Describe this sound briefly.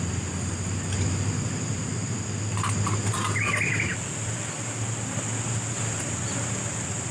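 Steady, high-pitched drone of insects with a low background hum.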